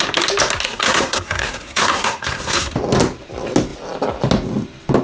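Stiff clear plastic blister packaging of a new hot glue gun crackling and crinkling as it is pulled open by hand, in quick irregular crackles.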